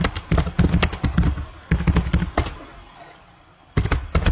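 Typing on a computer keyboard: a quick, irregular run of key clicks, a pause of about a second, then a few more keystrokes near the end.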